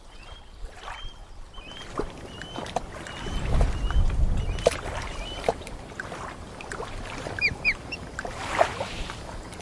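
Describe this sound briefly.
Natural outdoor soundscape of waterfowl calling again and again.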